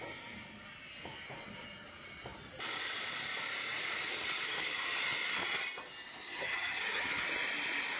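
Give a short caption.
Electric angle grinder running and cutting.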